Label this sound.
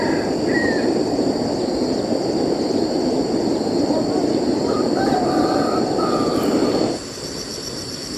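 insects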